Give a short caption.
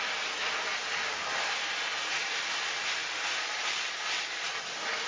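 Pressure-pot sandblaster blasting abrasive grit against a steel moped frame: a loud, steady hiss of compressed air and grit.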